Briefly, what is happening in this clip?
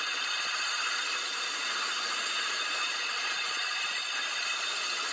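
A hand file scraping the edge of a crash cymbal spinning on a lathe, which sets the cymbal ringing in many steady metallic tones.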